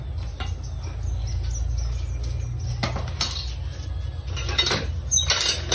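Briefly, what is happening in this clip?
Cast-iron hand water pump being worked, with scattered knocks of the handle and a steady low rumble.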